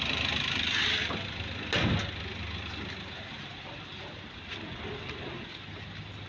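Subaru 660 cc kei car engine idling, with the bonnet slammed shut once about one and a half seconds in; the engine runs on quieter after the bonnet is closed.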